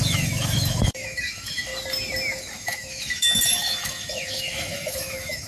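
Outdoor pasture ambience: a low rumble that cuts off abruptly about a second in, then quieter high chirping and a short livestock call about halfway through.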